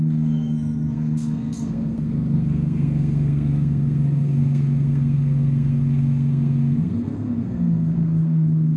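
Bus engine running under steady load, heard from inside the passenger saloon as a steady drone. About seven seconds in the engine note breaks off briefly, then settles again.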